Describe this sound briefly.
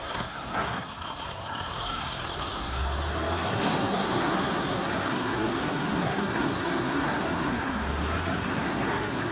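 John Deere 670CH motor grader's diesel engine running steadily under load as the machine passes close, with a rough scraping and grinding of the blade cutting through soil and rock.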